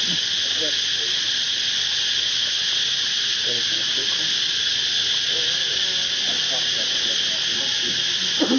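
Steady, high-pitched drone of an insect chorus, with faint scattered low sounds and one brief louder sound about eight seconds in.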